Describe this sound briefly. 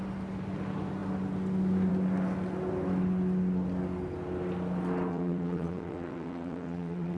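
Engine of a small harbour work boat motoring at low speed: a steady low hum that shifts slightly in pitch, over wind noise.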